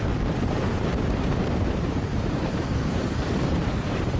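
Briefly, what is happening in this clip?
Wind buffeting the microphone over steady street traffic noise, a low, even rumble with no single event standing out.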